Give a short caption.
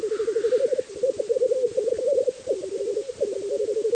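Fast hand-played drumming with a hollow, pitched tone, a quick run of beats in short phrases whose pitch steps up and down.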